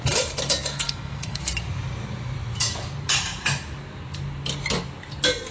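Stainless steel pressure cooker being opened and handled: a string of metal clanks and knocks from the lid and pot, the loudest about two and a half seconds in, over a low steady hum.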